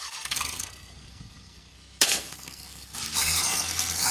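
Small car's engine running with a balloon over the tailpipe, its exhaust rushing into the balloon. A single sharp crack comes about halfway through, and near the end the exhaust rush and engine note grow louder as the engine is revved.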